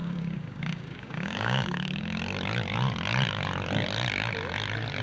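Two-stroke motocross bike, a 1998 Honda CR250, racing around the track: the single-cylinder engine revs up and drops back again and again as the rider works the throttle and shifts, getting louder about one and a half seconds in.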